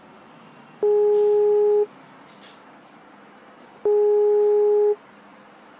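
Telephone ringback tone: two steady, low, even beeps, each about a second long and about three seconds apart. This is the ringing a caller hears while the line rings, still unanswered, at the other end.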